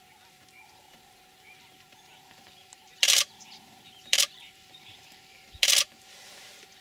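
Camera shutters firing in three short bursts about a second or so apart, in the second half, over a faint steady background hum.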